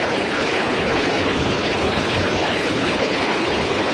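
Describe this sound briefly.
Rushing river water running steadily over rocks at a falls.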